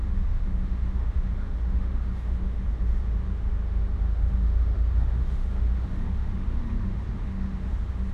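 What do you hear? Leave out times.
Game-drive vehicle's engine running as it drives, a steady low rumble.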